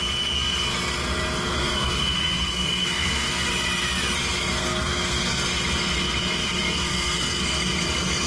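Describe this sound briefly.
Bandsaw with a quarter-inch blade running and cutting through a thick wooden board, a steady whir.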